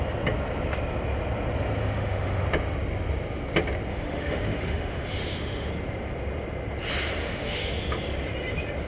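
Heavy truck's diesel engine running with a steady low rumble, with scattered light ticks and a couple of short hisses about four and a half and six and a half seconds in.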